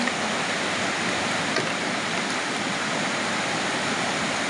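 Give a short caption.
Rushing river water running over rocks and small rapids, a steady, even rush.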